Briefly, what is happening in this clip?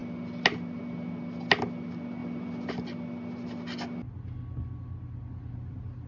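Kitchen cooking sounds: a low steady hum with a handful of sharp knocks against a cutting board during knife prep.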